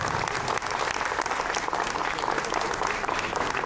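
Audience applauding, a steady patter of many hands clapping.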